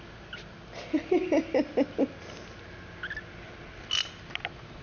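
Sixteen-day-old kittens mewing: a quick run of about six short calls about a second in, then a few fainter calls and clicks near the end.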